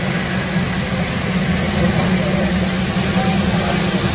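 Off-road 4x4's engine idling steadily with a low, even hum.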